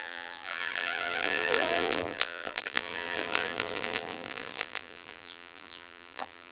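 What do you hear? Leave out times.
Scattered sharp clicks and cracks of dry sticks and bamboo strips being handled and pushed into a smoky wood fire in a clay stove, with wavering bird-like calls in the background at a few points.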